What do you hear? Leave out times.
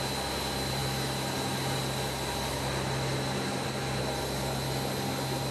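Steady drone of the YS-11's two Rolls-Royce Dart turboprop engines heard from inside the cockpit in flight.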